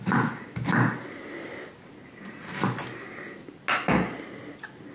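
Kitchen knife cutting peeled pineapple on a wooden cutting board: a few separate knocks of the blade against the board, the loudest about three and a half seconds in.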